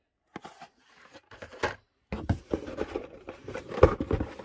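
Hot Wheels cars on card-and-plastic blister packs being pulled out of a cardboard shipping case: rustling and scraping of card against cardboard with sharp plastic clicks. It starts about half a second in, after near silence, and the loudest click comes near the end.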